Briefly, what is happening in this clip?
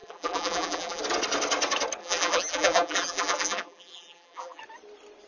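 A bolo knife shaving a small piece of wood in rapid scraping strokes.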